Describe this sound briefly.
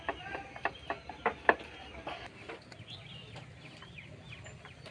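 Hands rubbing and crushing white grains against an aluminium bowl.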